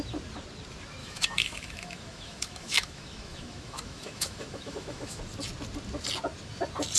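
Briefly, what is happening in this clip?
Chickens clucking on and off, mixed with sharp clicks and scrapes of a bolo knife cutting and peeling cassava roots.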